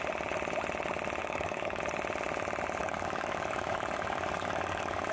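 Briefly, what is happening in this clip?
Homemade air pump running steadily: a small DC motor turning a crank that drives a pump chamber made from a PVC end cap, with a fast, even mechanical rattle.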